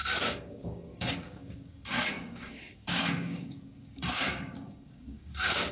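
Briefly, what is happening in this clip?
A flat metal spatula scraping through cooked rice and across the bottom of a large metal cooking pot while the rice is mixed.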